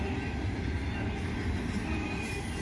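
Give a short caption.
Double-stack intermodal container well cars of a freight train rolling past, a steady loud rumble of steel wheels on the rails.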